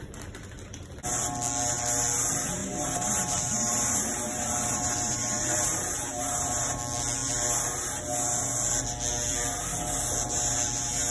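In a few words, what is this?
hair clippers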